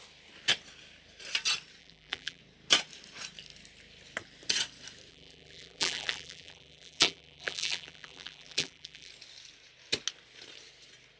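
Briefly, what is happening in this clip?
Picks and an iron bar striking river stones and gravel: irregular metallic clinks and knocks, sometimes several close together, with gravel scraping between them.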